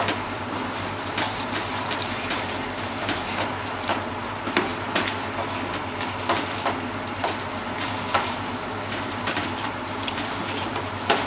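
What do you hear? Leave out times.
Pork and vegetables sizzling in a frying pan as they are stir-fried, with long wooden cooking chopsticks clicking and scraping against the pan as the food is tossed, in many short irregular taps over the steady sizzle.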